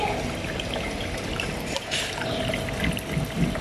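Steady trickle of water in a goldfish tank, with a faint steady hum underneath.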